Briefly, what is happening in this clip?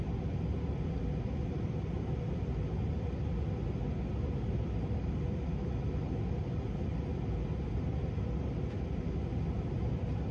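Steady low noise inside a jet airliner's cabin during the climb after takeoff: the underwing turbofan engines and rushing airflow heard from a window seat over the wing, with a faint steady hum.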